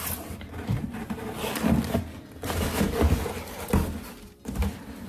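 Irregular rustling and handling of packaging and clothing during an unboxing, with a few soft knocks and a brief pause about four and a half seconds in.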